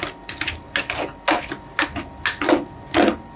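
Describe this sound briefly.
Metal spatulas tapping and scraping on the steel freezing plate of an Ultratec ICR 2450 roll-ice-cream machine while the frozen ice cream layer is spread flat.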